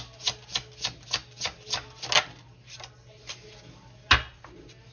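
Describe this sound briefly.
A deck of oracle cards being shuffled by hand.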